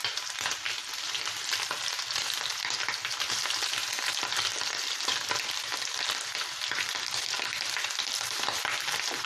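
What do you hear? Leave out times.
Raw chicken pieces frying in hot oil in a pan: a steady sizzle and crackle as the freshly added meat starts to cook.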